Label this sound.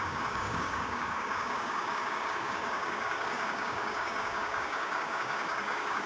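wheel loader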